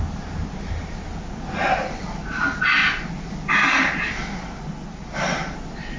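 A person breathing hard under exertion: about four short, forceful breaths out, spaced a second or so apart.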